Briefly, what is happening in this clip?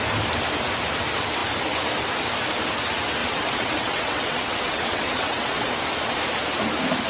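Heavy rain pouring down on a yard and its trees: a steady, even hiss.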